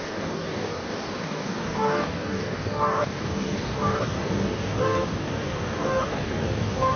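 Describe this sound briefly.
Steady surf and wind noise.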